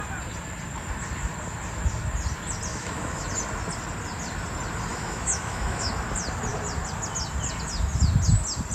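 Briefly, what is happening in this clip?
Outdoor evening ambience.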